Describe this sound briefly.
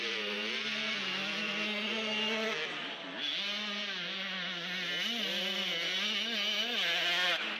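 Motocross dirt bike engines revving under throttle, the pitch climbing and dropping again and again as the bikes are ridden hard on the track.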